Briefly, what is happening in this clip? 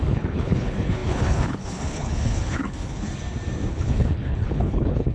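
Jet airliner's engines rumbling as it flies past on approach, with wind buffeting the microphone.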